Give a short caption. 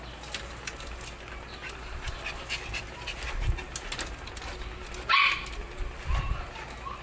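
Small dog barking.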